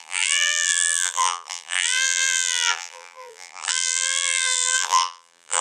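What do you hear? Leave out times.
Baby crying.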